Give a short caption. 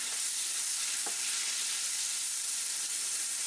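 Onion paste sizzling in hot oil in a pan as it is stirred with a wooden spatula, a steady frying hiss. A few sharp clicks sound over it.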